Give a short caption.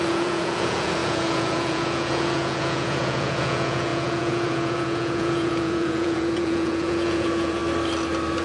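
Tractor engine running steadily under load while pulling a mouldboard plough.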